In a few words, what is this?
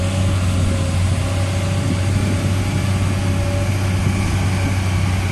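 excavator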